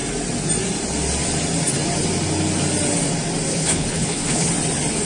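John Deere wheel loader's diesel engine running under load, heard from inside the cab while the bucket hydraulics are worked. The engine note strengthens about half a second in and stays heavy.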